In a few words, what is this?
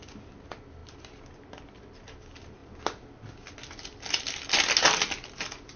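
card pack wrapper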